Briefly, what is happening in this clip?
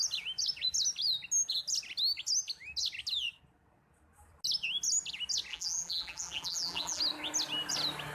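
White-rumped seedeater singing vigorously.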